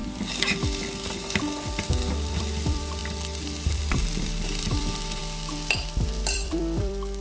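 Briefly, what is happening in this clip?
A metal spoon stirring and scraping green chilies, shallots and garlic around a nonstick frying pan while they sizzle, being charred over medium-high heat. Sharp clicks and scrapes from the spoon come throughout over the steady sizzle.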